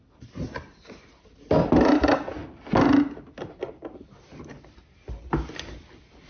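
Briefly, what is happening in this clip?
Kitchen knives being handled and set down on a hard surface: a few separate sharp knocks and clatters.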